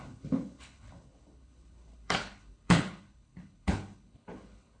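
Knife and hands knocking on a wooden cutting board while working garlic cloves: a few scattered sharp thumps, the three loudest in the second half, about a second apart.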